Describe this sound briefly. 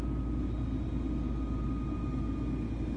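Boeing 757-200's jet engines heard from inside the passenger cabin over the wing during the climb after takeoff: a steady low rumble with a high fan whine.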